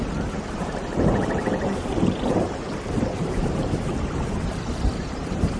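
Steady rain with a low rumble of thunder underneath, the rumble swelling about a second in.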